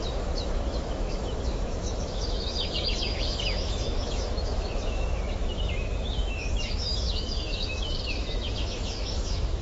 Two meters from the top of the hill. You can hear wind and birds. Microphones where placed on a bush. Mic: Lom Usi Pro.